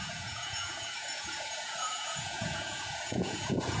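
Sea surf breaking on a sandy beach, a steady low rumble with wind on the microphone, and two short loud bumps near the end.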